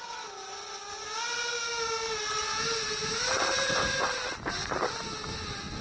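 Redcat Carbon 210 racing quadcopter's four 2204 2500KV brushless motors whining in flight. The pitch wanders with the throttle and steps up about three and a half seconds in. Wind buffets the microphone.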